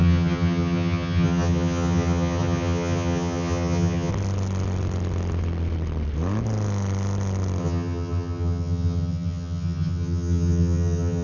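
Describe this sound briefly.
Mk I Lotus Cortina's Lotus-Ford twin-cam four-cylinder engine under way, heard from inside the cabin.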